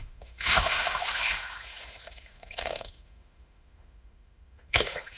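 Water poured into a crock pot of dry pinto beans, splashing for about two seconds and tailing off, then a pause with two light knocks shortly before pouring starts again near the end.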